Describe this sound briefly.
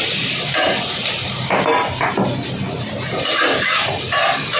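Metal spatula scraping and clinking irregularly against a wok while fried tempeh and tofu are stirred into vegetables frying in oil, over a light sizzle.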